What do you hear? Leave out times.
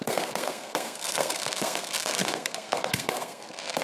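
Aerial fireworks bursting: an irregular run of dozens of sharp bangs and pops.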